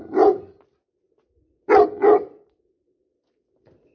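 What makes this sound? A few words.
dog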